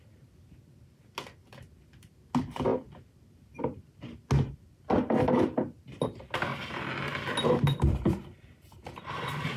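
Close handling noise from someone moving things on a desk: a string of short knocks and clicks, then a stretch of rustling and scraping with a sharp knock about eight seconds in.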